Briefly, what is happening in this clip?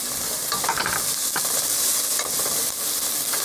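Diced onions sizzling as they sauté in a nonstick pot, stirred with a spatula. A steady hiss of frying runs under light scrapes and taps of the spatula against the pan.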